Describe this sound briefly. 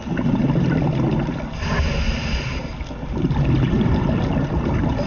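Scuba diver breathing through a regulator underwater.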